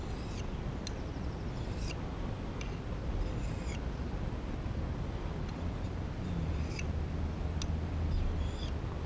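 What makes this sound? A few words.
knife sharpening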